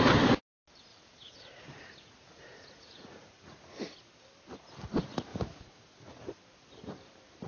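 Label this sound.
bird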